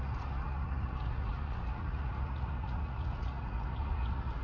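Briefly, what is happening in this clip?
HO scale model freight train rolling past on the layout's track: the steady running noise of the cars' wheels on the rails.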